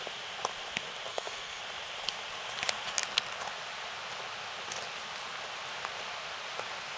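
Footsteps crunching on a gravel trail, a few irregular crunches and clicks with a cluster about two and a half seconds in, over a steady rushing hiss.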